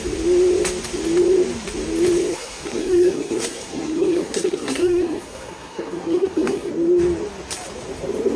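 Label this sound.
dove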